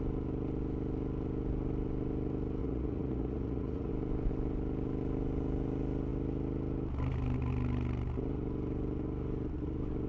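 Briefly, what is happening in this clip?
Royal Enfield Interceptor with an 865cc big-bore parallel-twin engine and high-flow headers and mufflers, running under way.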